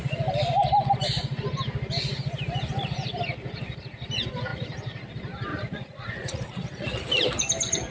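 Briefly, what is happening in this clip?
Wild birds chirping and calling.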